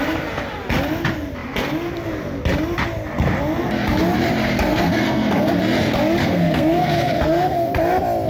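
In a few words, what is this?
car engine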